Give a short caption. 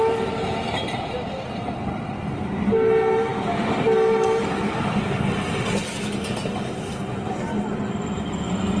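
Pakistan Railways passenger coaches rolling past with a steady running and rail-joint clatter.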